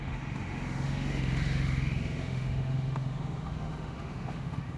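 A motor vehicle's engine running as it passes close by on the road, growing louder over the first two seconds and then slowly fading.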